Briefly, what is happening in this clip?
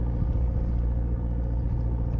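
Boat engine running steadily, a low even hum.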